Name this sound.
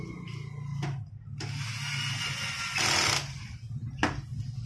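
electric screwdriver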